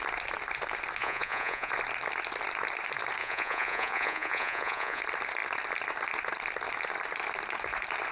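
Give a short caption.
Audience applauding, a faint, dense and steady patter of many hands clapping.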